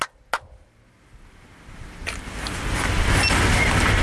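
Two sharp clicks in quick succession, then outdoor airfield ambience fading in from about two seconds in: a wash of background noise over a steady low hum.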